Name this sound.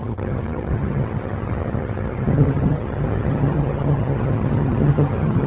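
ocean waves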